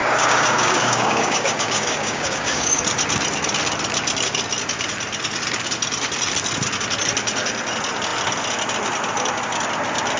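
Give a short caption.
Street traffic noise with a rustling, rattling handling noise on the phone's microphone as the person walks.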